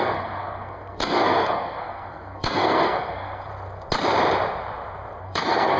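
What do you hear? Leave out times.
A few light clicks as a Glock 19 9mm pistol is readied.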